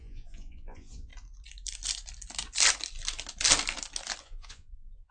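Foil wrapper of a Panini Prizm basketball retail pack crinkling and tearing as it is ripped open by hand, in several sharp bursts, the loudest about two, three and nearly four seconds in, stopping suddenly near the end.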